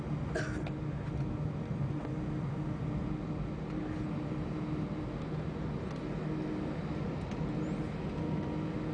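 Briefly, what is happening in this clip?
Airbus A320 cabin noise on the landing rollout: a steady roar of engines and wheels heard from inside the cabin as the airliner slows on the runway, with a low hum underneath.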